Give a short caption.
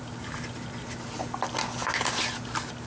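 Paper envelope being handled and a handheld circle punch set against it.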